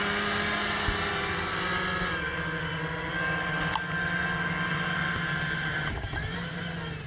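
Hexacopter drone's six electric motors and propellers buzzing steadily as it descends and lands, with a sharp click about three and a half seconds in; the motors then spin down, the pitch sliding, and stop near the end.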